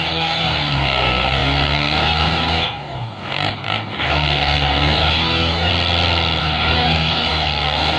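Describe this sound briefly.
Belarus tractor's diesel engine labouring under heavy load, pulling a loaded sugarcane trolley, with black smoke from the exhaust. The revs rise and fall repeatedly, and the sound drops out briefly a few times.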